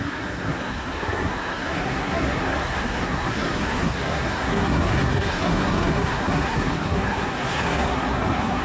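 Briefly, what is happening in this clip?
Ocean waves washing onto the shore, with wind buffeting the microphone as a low rumble.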